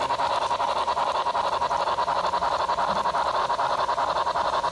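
Sound-equipped HO scale model steam locomotive chuffing steadily, a rapid, even beat of exhaust chuffs.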